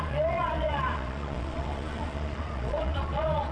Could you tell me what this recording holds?
Sound effects > Human sounds and actions
Street Vendor of Pizza in Palermo (Sfincionaro)
Sfincionaro - Street Vendor of Sfincione Pizza in Palermo with his iconic Apecar and megaphone
Street, Pizza, italy, traditional, Field-recording, Sfincione, Palermo, sfincionaro, megaphone, Vendor